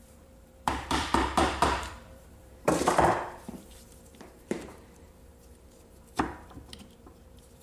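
Metal clatter and knocks as the alternator stator cover is worked loose and pulled off a 1973 Honda CB450 engine case: a quick run of rattles about half a second in, a longer scraping clatter a couple of seconds later, then two single knocks.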